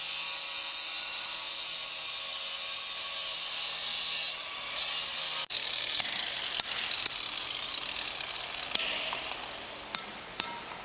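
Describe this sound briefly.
Angle grinder with a diamond disc grinding Carrara marble: a steady high grinding noise over a faint motor whine.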